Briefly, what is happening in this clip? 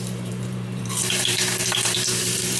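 Battered perilla leaves deep-frying in hot oil, the oil sizzling on and off between quieter stretches with light clicks of wooden chopsticks. All of it sits over a steady low hum.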